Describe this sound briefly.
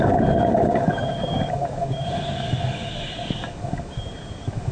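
Scuba diver breathing underwater through an open-circuit regulator.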